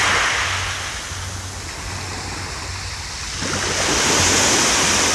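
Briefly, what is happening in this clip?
Small waves breaking gently on a sand and shingle shore of a calm sea.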